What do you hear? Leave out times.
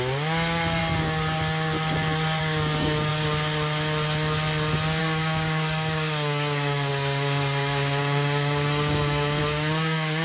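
Troy-Bilt TB4218 42cc two-stroke chainsaw cutting into an oak stump at high revs, its engine note dipping and recovering again and again as the chain bogs under load.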